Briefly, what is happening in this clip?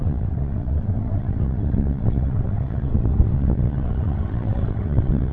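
Steady low drone of a passenger ferry's diesel engine running, with indistinct passenger chatter over it.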